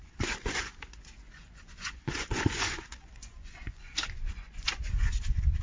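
Gloved hand scraping and pressing gritty succulent and cactus potting mix with perlite into a terracotta pot, in short rustling, crunching scrapes. A low rumble comes in near the end.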